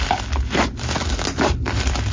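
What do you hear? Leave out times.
Chewy, slightly crunchy clay fizz slime being squished, folded and pressed by hand, giving irregular crackling pops and sizzles.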